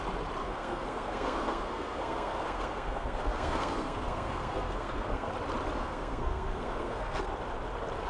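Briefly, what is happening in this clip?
Fast-flowing floodwater rushing steadily along a river that has burst over a footpath, a constant even wash of moving water.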